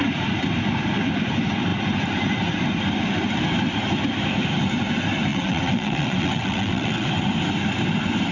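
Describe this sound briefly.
Combine harvester engine running steadily at a constant speed, loud and unbroken.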